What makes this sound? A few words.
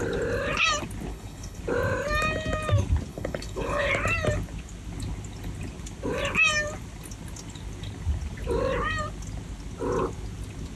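kitten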